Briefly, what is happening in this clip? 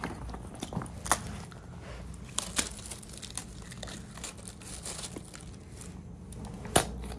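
Scattered crisp crunches and sharp knife taps as small green peppers are handled and cut.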